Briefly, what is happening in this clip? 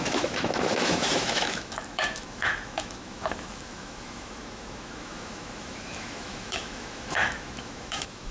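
A plastic rice paddle scraping and knocking against a rice cooker's metal inner pot while fluffing cooked rice.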